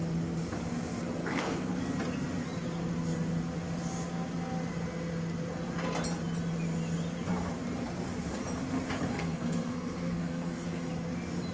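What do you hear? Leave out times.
Caterpillar 320D hydraulic excavator's diesel engine running under digging load, its hum swelling and easing through a dig, swing and dump cycle. Several sharp knocks and clatters of rock and rubble against the steel bucket and the dump truck's bed.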